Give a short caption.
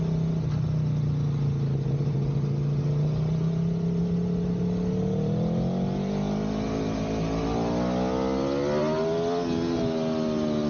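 A vehicle engine running steadily under way.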